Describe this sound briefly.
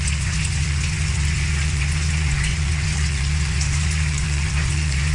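Steady rain falling, a continuous hiss of drops pattering on wet ground and puddles, with a steady low hum underneath.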